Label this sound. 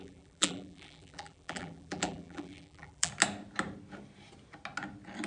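wrench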